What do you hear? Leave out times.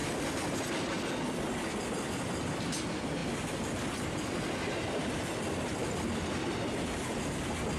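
Steel wheels of a long train of loaded flatcars rolling past on the rails: a loud, steady, unbroken rolling noise.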